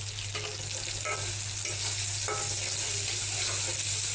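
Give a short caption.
Sliced onions sizzling in hot oil in a wok, with a steel spatula scraping and clicking against the pan now and then as they are stirred.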